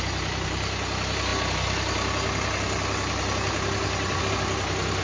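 Swaraj 855 tractor's three-cylinder diesel engine running steadily, heard close up from the driver's seat.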